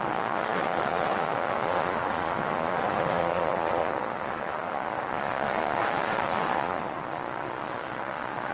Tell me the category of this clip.
Soundscapes > Other